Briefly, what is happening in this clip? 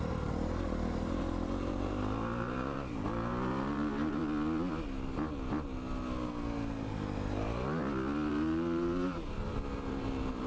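Dirt bike engine being ridden, its revs rising and falling again and again as it accelerates, shifts and backs off.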